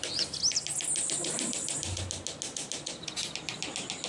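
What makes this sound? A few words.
birds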